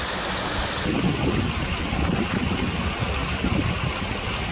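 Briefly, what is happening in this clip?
Muddy flash-flood water rushing and churning over a road edge: a steady, loud wash of water noise.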